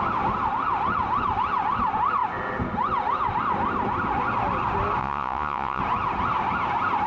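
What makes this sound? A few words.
siren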